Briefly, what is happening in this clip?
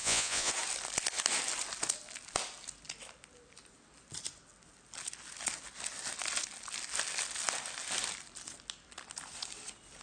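Plastic bubble-wrap pouch and a clear plastic bag being handled and opened, crinkling and crackling in spells with short lulls between them.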